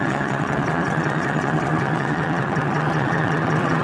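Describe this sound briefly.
Automatic napkin folding and packaging machine running: a steady, loud mechanical hum with a fast, even clatter of its moving parts.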